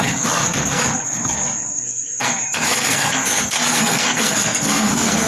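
Rustling and scraping noise in two long stretches with a short break about two and a half seconds in, as a glass baking dish is handled and set onto a metal oven rack. A steady high cricket trill runs underneath.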